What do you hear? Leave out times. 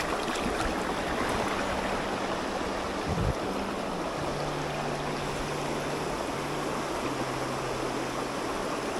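Small creek flowing steadily, an even rush of running water.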